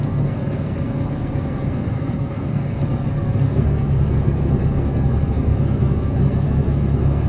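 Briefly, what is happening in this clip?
A 2007 MCI D4500CL coach's Caterpillar C13 diesel engine, heard from inside the bus, running steadily under way.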